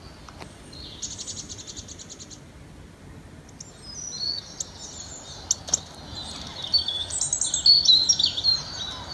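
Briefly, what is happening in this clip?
Birdsong from a bird video playing through an iPad mini's small speaker.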